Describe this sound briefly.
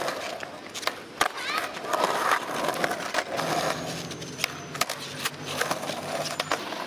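Skateboards rolling over concrete, with repeated sharp clacks of tails popping and boards landing and slapping down.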